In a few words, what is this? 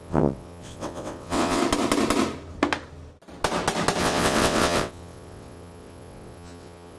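hand tool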